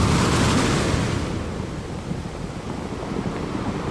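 Sea surf washing on a shore: a rush of breaking water that swells over the first second and a half, then settles into a steady wash.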